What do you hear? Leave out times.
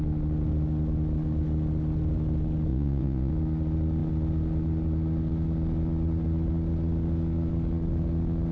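Motorcycle engine running at a steady cruise, heard from the rider's seat.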